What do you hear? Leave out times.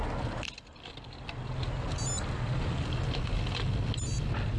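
Wind rumble and road noise on a bicycle-mounted action camera's microphone while riding, with frequent clicks and rattles from the bike and mount.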